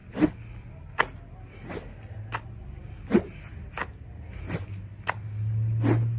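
Short braided rope swung around the body in a rhythmic twisting swing, with a short sharp swish or slap at each turn, about three every two seconds. A low hum underneath swells and fades about five and a half seconds in.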